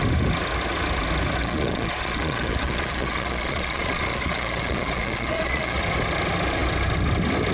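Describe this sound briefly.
Massey Ferguson tractor diesel engines idling steadily.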